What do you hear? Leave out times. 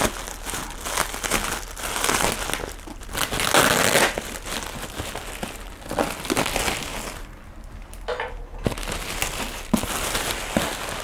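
Thin plastic bag crinkling and rustling as it is pulled and torn open around a cardboard shoe box.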